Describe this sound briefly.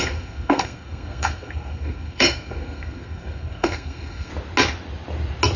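Eating sounds: scattered sharp clicks, about nine in all, from a metal spoon tapping and scraping a plate and from chewing.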